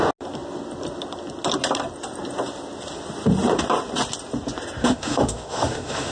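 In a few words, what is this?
handling noise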